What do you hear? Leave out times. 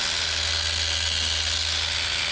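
Small machine polisher running with its pad on painted engine-bay sheet metal, a steady motor hum and whir.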